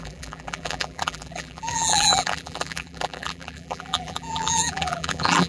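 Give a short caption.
Young rhesus macaques giving short, high-pitched coos several times, some arching and some gliding in pitch, over scattered small clicks.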